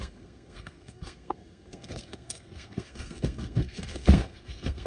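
Irregular soft thumps and rustling of a bed comforter as a kitten jumps and bats at a wand toy. The thumps come sparsely at first, then thicker and louder from about two seconds in, the loudest about four seconds in.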